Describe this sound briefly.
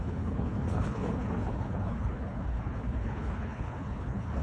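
Steady low rumble of motor-vehicle noise.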